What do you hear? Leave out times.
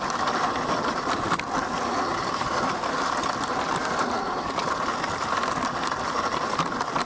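Electric dirt bike ridden over a rocky trail: tyres crunching over loose stones and the bike rattling, a steady loud noise.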